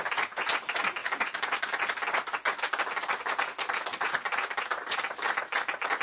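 Live audience applauding: dense, steady clapping of many hands.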